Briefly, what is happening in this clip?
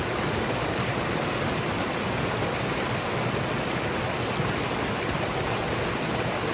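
Ponded water gushing through a breach in a beaver dam and foaming down a channel of mud and sticks, a steady rushing torrent with no letup.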